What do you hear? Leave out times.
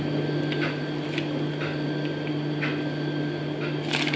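Plastic piping bag crinkling as a hand squeezes it to pipe mayonnaise.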